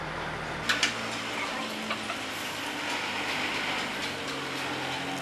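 Steady street traffic with a vehicle engine running. About half a second in come two sharp clicks, with a smaller one a second later, as the rod sections in their cloth sleeve are handled.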